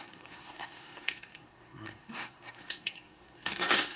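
A trading-card booster box and its plastic wrap being handled and opened: scattered light clicks and scrapes, then a louder rustling burst a little under four seconds in.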